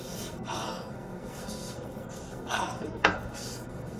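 A person's short breathy huffs and gasps while eating, typical of breathing out through a mouthful of hot food, with one sharp click a little over three seconds in.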